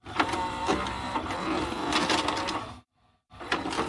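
Video cassette recorder mechanism whirring and clicking under a thin, steady high whine, in two spells separated by a brief silence near the end.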